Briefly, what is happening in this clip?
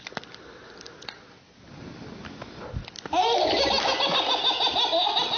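A baby laughing hard.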